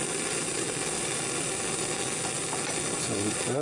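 Bunsen burner set to its hot blue flame, burning with a steady rushing noise, with a faint click about three seconds in.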